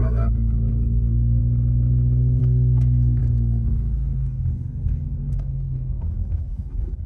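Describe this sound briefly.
A car's engine and tyre noise on a snow-covered road, heard from inside the cabin as a steady low rumble.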